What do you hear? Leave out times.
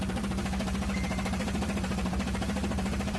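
Small wooden fishing boat's engine running loud and steady while underway, a constant low drone with no change in speed.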